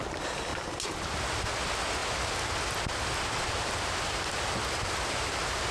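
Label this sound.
rain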